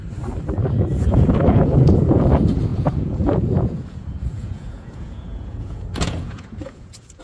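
Wind buffeting the microphone outdoors as a low, uneven rumble, strongest in the first half and then dying away. About six seconds in, a house's back door shuts with a sharp knock, followed by a few light clicks.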